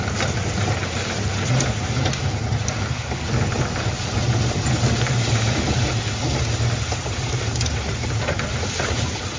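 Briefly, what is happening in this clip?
7½-inch gauge miniature locomotive running steadily as its plow pushes through heavy, wet snow, with scattered clicks and knocks over a low drone.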